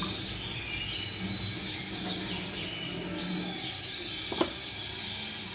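Yorkshire canaries chirping and singing in short high phrases while tap water runs into a steel sink. A single sharp knock a little past halfway.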